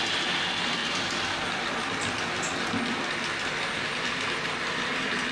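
DCC sound decoder in an N gauge Class 321 electric multiple unit model playing its train running sounds through the model's small speaker: a steady rail-travel sound with faint rhythmic clicks as the unit runs along.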